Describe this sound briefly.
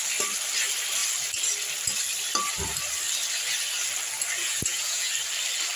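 Tomato chutney sizzling in an iron kadai with a steady hiss, while a metal spatula stirs and scrapes, giving scattered clinks and knocks against the pan.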